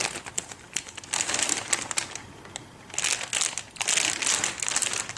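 Clear plastic bag crinkling and rustling as it is handled, with a MIG welding gun and its coiled cable inside. It comes in several bursts, with a short lull about halfway through.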